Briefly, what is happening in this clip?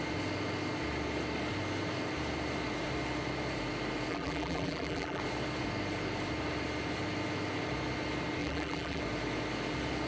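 Sandblast cabinet's blast gun firing compressed air and abrasive at a steel bracket.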